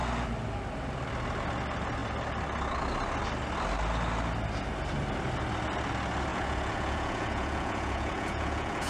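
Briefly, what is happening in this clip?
1997 Freightliner FLD112 dump truck's Caterpillar 10.3-litre inline-six diesel idling with a steady throb.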